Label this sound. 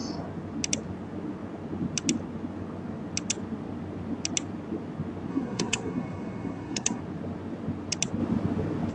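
computer mouse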